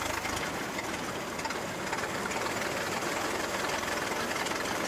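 Engine of a 1926 Ford Model T speedster idling steadily while the car waits in traffic.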